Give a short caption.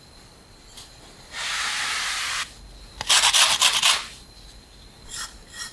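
Silicone spatula folding flour into thick cake batter in a glass bowl: irregular sticky squelching and scraping strokes.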